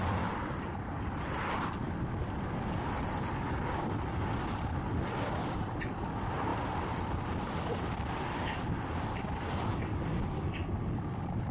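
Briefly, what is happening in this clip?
Steady wind noise on the microphone of a moving bicycle, over the hiss of car tyres on a wet road. Several cars swell past one after another.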